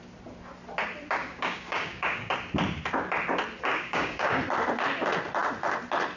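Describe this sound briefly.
A small church congregation clapping hands in applause.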